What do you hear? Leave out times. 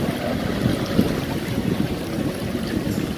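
Distant jet ski engine droning steadily as it speeds across the water, over a low rush of wind.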